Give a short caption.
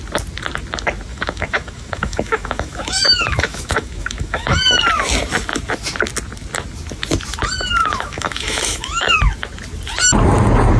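Bottle-fed kitten suckling: a rapid run of small wet clicks and smacks.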